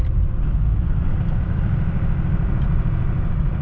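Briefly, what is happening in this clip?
5.9 12-valve Cummins turbo diesel of a 2nd-gen Dodge Ram, fitted with fresh 3K governor springs, running steadily as the truck drives, heard from inside the cab as a deep drone.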